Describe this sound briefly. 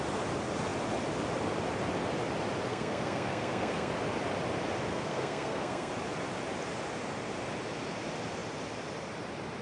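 Ocean surf breaking on a sandy shore.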